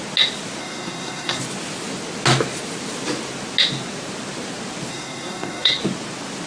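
Short, sharp clicks, about five spread irregularly, as a fingertip taps and types on an iPad's touchscreen.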